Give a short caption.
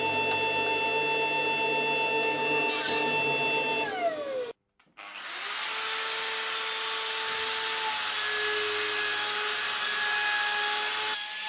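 Miter saw motor running.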